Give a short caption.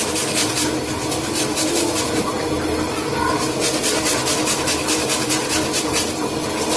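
Garlic cloves rubbed back and forth on a flat stainless-steel hand grater.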